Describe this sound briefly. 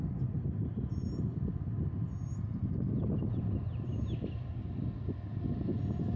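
Approaching Union Pacific freight train led by several diesel locomotives.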